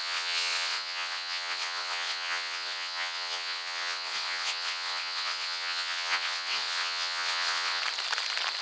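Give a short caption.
Rain falling on a dome tent, heard from inside: a steady hiss with many small drop taps on the fabric.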